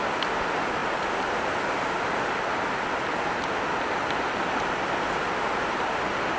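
Steady rushing of churning whitewater in a river rapid, an even, unbroken wash of water noise.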